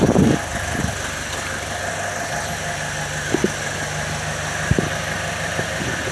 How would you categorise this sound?
Sound effects > Vehicles